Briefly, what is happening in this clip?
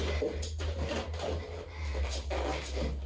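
Bare hands and feet softly patting and rubbing on a wooden floor and rug during bear walks on all fours, over a low steady hum.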